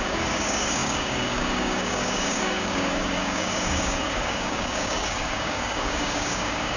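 Whiteboard marker drawn across a whiteboard in repeated horizontal strokes, a short scratchy rasp about every second and a quarter, six in all, over a steady background hiss.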